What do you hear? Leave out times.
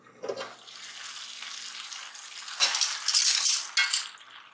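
Beef and onions sizzling in a stainless steel pan.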